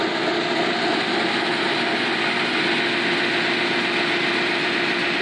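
AristoCraft G-scale model Union Pacific U25B locomotive, powered up on its track, giving off a steady, unbroken engine-like drone.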